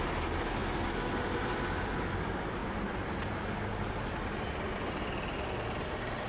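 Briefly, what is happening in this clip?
Road traffic.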